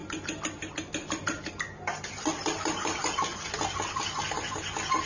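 Eggs being beaten by hand with a metal utensil in a stainless steel bowl: rapid, steady clicking of the utensil against the bowl's side, many strikes a second.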